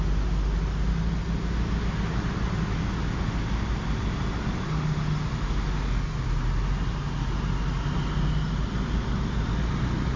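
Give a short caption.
Highway traffic: tyre hiss swelling and fading as several vehicles pass.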